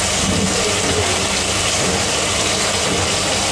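Onion-tomato masala frying in oil in an aluminium pressure cooker over a low gas flame, a steady gentle sizzle with a few soft bumps.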